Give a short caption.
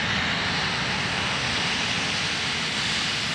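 Boeing 737-900ER's CFM56 jet engines running loud and steady as the airliner rolls down the runway after landing.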